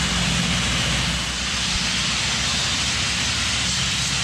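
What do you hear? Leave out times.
Vapor blasting rig running on a concrete floor: a loud, steady hiss of high-pressure air, water and abrasive.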